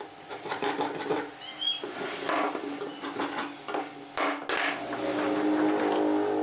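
Wooden workpieces and a marking gauge handled on a wooden workbench: a series of knocks, clunks and scrapes as the pieces are set down and moved. A steady low hum comes up over the last couple of seconds.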